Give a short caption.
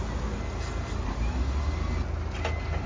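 Heavy diesel earthmoving machinery running with a deep steady rumble, while a reversing alarm beeps at an even pace. A few sharp knocks, like stone or steel striking, stand out over the engine noise.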